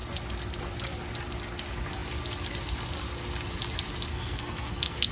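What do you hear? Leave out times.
Heavy thunderstorm rain falling steadily.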